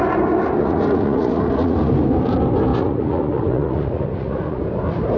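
Eurofighter Typhoon fighter jet's twin EJ200 turbofan engines in flight: a loud, rough jet roar with crackling, easing off slightly near the end.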